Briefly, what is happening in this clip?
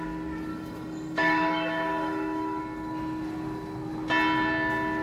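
The hour bell of the Zytglogge clock tower striking the hour, hammered by its gilded automaton figure.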